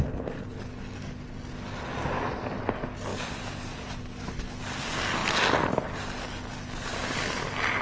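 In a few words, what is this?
sponge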